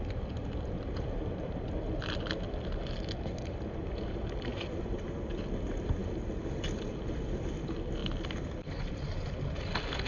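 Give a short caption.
1/10-scale RC rock crawler (Axial SCX10 II with an 80-turn motor) driving over the forest floor.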